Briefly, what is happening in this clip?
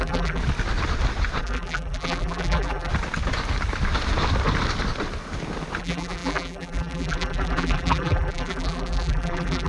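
Mountain bike riding down a rough, stony trail, heard close up on an action camera: a continuous rumble and rattle of tyres over loose rock and of the bike's chain and frame, with wind on the microphone.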